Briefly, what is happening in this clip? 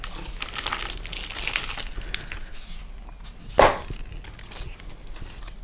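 Hands working potting soil, a mix of orchid mix and all-purpose potting mix, into a terracotta pot around a plant and a plastic moss pole: crumbly rustling and crinkling.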